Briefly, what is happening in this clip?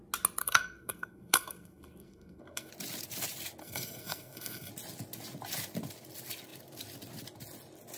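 Aluminium foil lining a baking tray crinkling and rustling as gloved hands toss sliced potatoes, peppers and zucchini in a sauce.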